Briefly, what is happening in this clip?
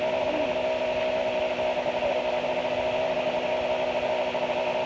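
An engine running steadily at idle.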